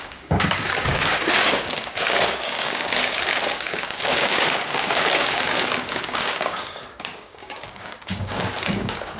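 McDonald's paper takeaway bag crinkling and rustling as it is opened and rummaged through. The rustling starts suddenly about half a second in and dies down well before the end.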